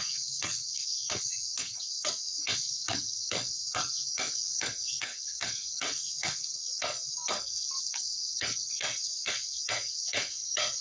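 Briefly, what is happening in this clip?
Machete chopping into a bamboo stick set on a wooden block.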